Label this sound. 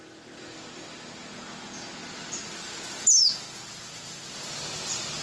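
white-eye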